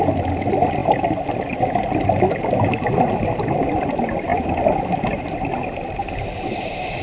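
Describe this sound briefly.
Scuba diver breathing through a regulator underwater: exhaled bubbles gurgling and rushing in long rounds, with quieter gaps and a brief hiss between them.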